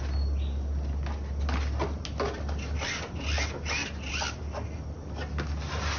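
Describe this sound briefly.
Foam RC model airplane being handled.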